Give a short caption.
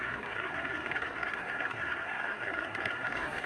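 Bench drill press motor running steadily while its bit drills into a small metal engine-head block held in a vise.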